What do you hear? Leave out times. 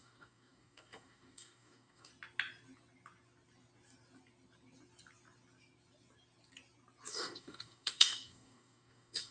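Close-miked mukbang eating sounds.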